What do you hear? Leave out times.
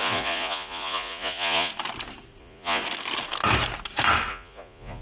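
Masking tape being handled on a steel saw part: scattered rustling, rubbing and tearing.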